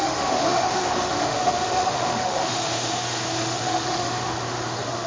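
Milking machine's vacuum pump running with a steady, unchanging hum.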